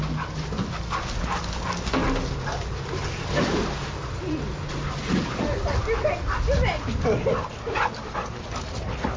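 Several dogs playing together, giving short barks and high calls that bend in pitch, most of them between about four and a half and seven and a half seconds in. A steady low hum sits underneath for the first half.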